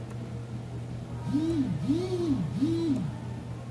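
Three low hoots in a row, starting about one and a half seconds in, each gliding up and then back down in pitch, over a faint steady hum.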